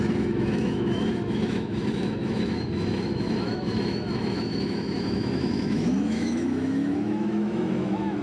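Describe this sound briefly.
Drag cars at the strip.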